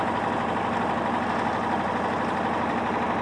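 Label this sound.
concrete mixer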